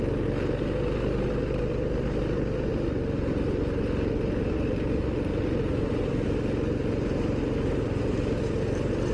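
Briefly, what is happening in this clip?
A mini bike's 196cc single-cylinder engine running steadily while the bike rides along, heard from the handlebars.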